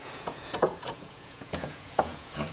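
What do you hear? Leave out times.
Homemade steel pallet buster levering the slats off an old wooden pallet.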